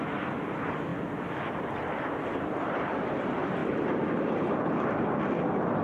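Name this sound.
jet aircraft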